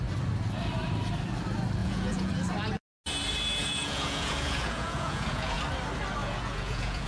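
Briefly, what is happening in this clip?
Busy street-market ambience: motor traffic and people talking around the stalls.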